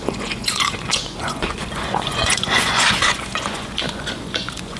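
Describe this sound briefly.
Close-miked eating: mutton biryani chewed with a run of irregular wet mouth clicks and smacks.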